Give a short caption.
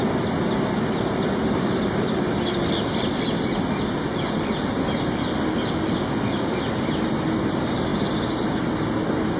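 Outdoor ambience.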